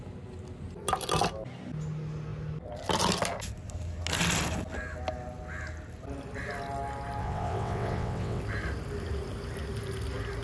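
Bottle of carbonated water cracked open with three short hissing bursts of escaping gas. Then the fizzy water is poured into a glass of ice, a steady fizzing pour whose pitch shifts as the glass fills.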